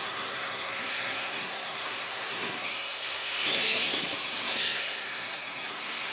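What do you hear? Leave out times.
Twin jet engines of a Boeing 777 airliner running at low thrust as it taxis.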